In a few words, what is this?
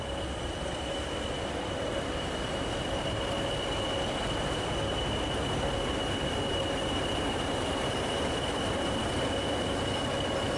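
diesel locomotive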